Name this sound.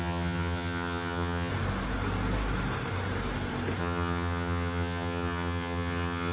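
traffic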